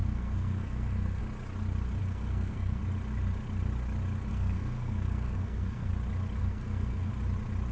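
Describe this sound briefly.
Small boat's outboard motor running steadily under way, a constant low engine note that does not change in pitch or level.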